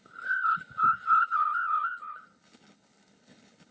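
A boy's mouth whistle: one whistled note, about two seconds long, that wavers in quick small steps and drifts slightly lower, then stops. It is his demonstration of the "whistle and make an L" trick, shaped by saying "two" and then "L" while blowing.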